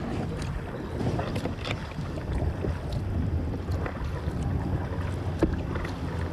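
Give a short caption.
Kayak paddling: the blades of a double-bladed paddle dip and splash in the water, with repeated irregular splashes beside the hull of an Oru Bay+ folding kayak. Steady wind rumble on the microphone underlies it.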